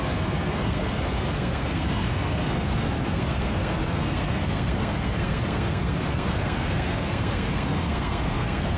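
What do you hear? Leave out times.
Steady roar of Niagara Falls: a loud, deep, even rush of plunging water that never lets up.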